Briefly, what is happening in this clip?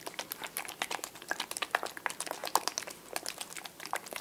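Small blue water-filled plastic fruits being squeezed and rubbed between the fingers, a steady, dense crackling of tiny clicks.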